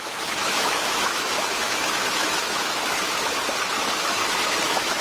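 Flowing water, a stream running with a steady rushing and trickling, fading in at the start.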